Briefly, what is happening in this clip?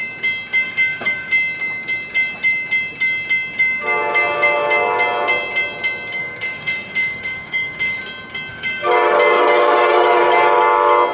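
Locomotive air horn sounding the grade-crossing signal, two long blasts, a short one and a long one, over the steady rapid clanging of a crossing warning bell. After the last blast the train passes.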